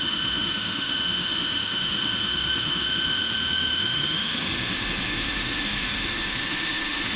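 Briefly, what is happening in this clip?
DeWalt cordless drill spinning the crank of a miniature model M12B engine.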